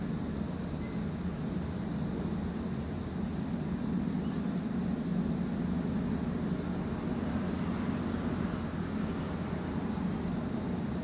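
Steady low drone of a small container ship's diesel engine, swelling slightly midway, with a few faint short high chirps now and then.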